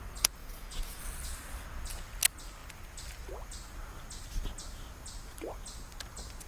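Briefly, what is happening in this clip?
Fishing reel being wound through a steady retrieve of a topwater lure.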